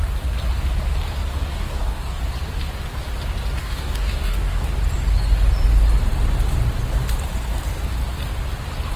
refrath, stadtpark, holzbrücke - refrath, stadtpark, holzbrücke
morgens auf holzbrücke in kleinem stadtpark, fahrradfahrer und fussgänger überquerungen
soundmap nrw - social ambiences - sound in public spaces - in & outdoor nearfield recordings